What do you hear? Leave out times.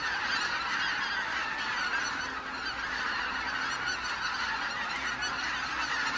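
A large flock of greater white-fronted geese calling all at once, a dense, unbroken chorus of honking as the birds lift off the lake and fly overhead.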